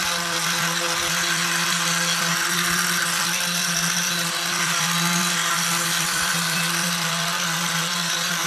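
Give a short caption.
Handheld electric sander running steadily as it sands the old finish off a wooden tabletop, a constant whirring hum with the sandpaper rasping on the wood.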